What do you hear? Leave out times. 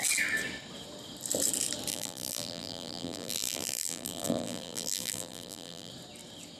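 Paper wrapping of a small cube-shaped firecracker being torn and peeled open by hand, in a series of short crackling rips.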